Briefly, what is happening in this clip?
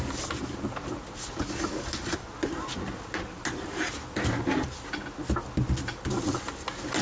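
Paper being creased with a bone folder over paper-covered chipboard.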